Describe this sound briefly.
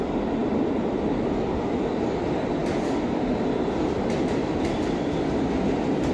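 Subway train running through the station.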